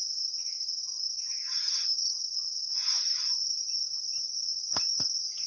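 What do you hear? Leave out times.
Steady high-pitched drone of an insect chorus in the plantation.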